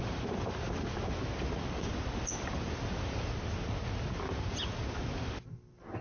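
A bird's short, high chirp repeated about every second and a half over steady outdoor hiss, with some faint rustling; the outdoor sound cuts off about five and a half seconds in.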